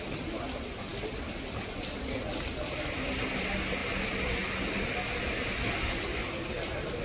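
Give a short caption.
Indistinct background voices over a steady, noisy hubbub.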